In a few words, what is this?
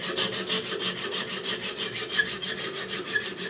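hacksaw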